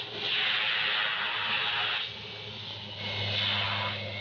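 Single-engine turboprop plane taxiing close by after landing: a steady low engine hum under a loud rushing propeller whoosh that swells twice and eases off as the plane turns past.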